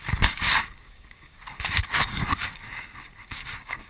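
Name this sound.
splashing water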